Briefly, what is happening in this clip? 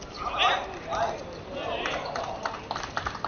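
Football players calling out to each other during play on a hard outdoor court.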